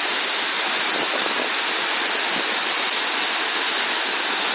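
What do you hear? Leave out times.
Floodwater pouring through the open gates and down the chutes of a dam spillway: a loud, steady rush of water that does not change.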